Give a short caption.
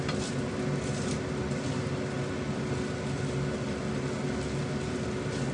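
Fried rice being stirred in a nonstick wok: a spatula scrapes and knocks against the pan now and then over a steady fan hum and hiss.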